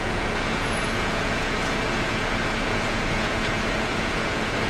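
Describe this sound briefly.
Steady background noise of a city street with traffic.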